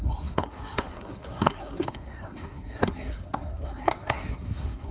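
A paddleball rally: a rubber ball struck by paddles and rebounding off a concrete wall. About a dozen sharp cracks come at uneven intervals, with voices between them.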